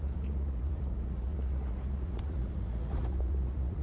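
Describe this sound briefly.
Steady low rumble of wind buffeting the microphone on a fishing boat at sea, with a few light clicks.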